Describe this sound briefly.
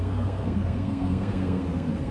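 Street traffic.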